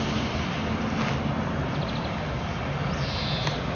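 Outdoor ambience: a steady low rumble, with one short, high, falling whistle about three seconds in.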